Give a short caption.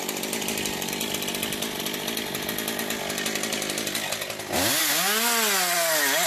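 Two-stroke chainsaw idling.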